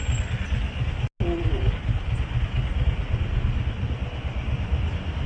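Steady low rumble of city street noise, which cuts out completely for an instant about a second in.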